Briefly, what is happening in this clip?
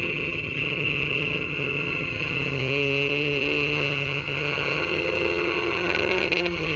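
Onboard sound of a YCF 125cc four-stroke single-cylinder pit bike engine at racing pace.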